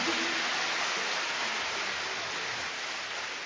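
A steady, even hiss that slowly fades, with no instruments or voice over it; a sung note trails off right at the start.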